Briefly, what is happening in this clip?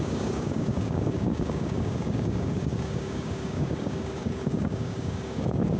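Wind rumbling on the microphone of a moving motor scooter, with the scooter's engine and road noise running steadily underneath.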